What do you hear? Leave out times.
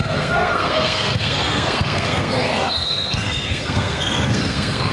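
A basketball bouncing on a hardwood gym floor among many overlapping voices, with the chatter echoing in a large hall.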